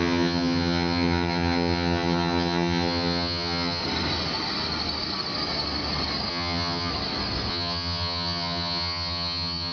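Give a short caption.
TransPennine Express Class 802 bi-mode train approaching and running through the station at speed.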